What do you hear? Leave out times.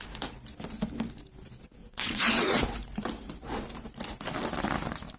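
Clear plastic shrink-wrap being crinkled and torn off a paperback book. Scattered crackles.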